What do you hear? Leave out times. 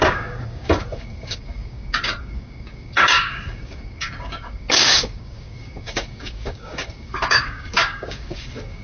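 Steel parts being handled, set down and knocked into place on a steel welding table: a long series of sharp metal clanks and knocks, several of them loud.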